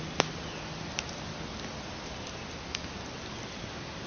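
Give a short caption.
Campfire wood crackling with scattered pops.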